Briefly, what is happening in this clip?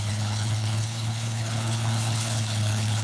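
Engine of a 5,500 lb limited-class pulling tractor under load, dragging a weight-transfer sled.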